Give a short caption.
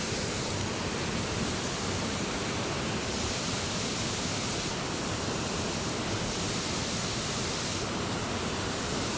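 Creek water rushing over stones, a loud steady rush with no let-up.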